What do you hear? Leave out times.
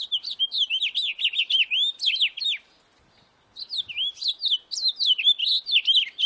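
Male house finch singing.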